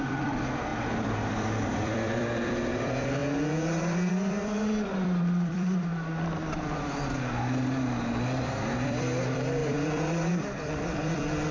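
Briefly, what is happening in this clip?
Rotax DD2 kart's 125 cc two-stroke engine running at race pace. Its note climbs and falls through the laps, dropping sharply several times where the throttle is lifted for corners.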